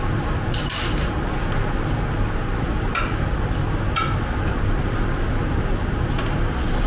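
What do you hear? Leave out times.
Crepe-making clatter: a few sharp clinks of utensils against a pan and a ceramic mixing bowl.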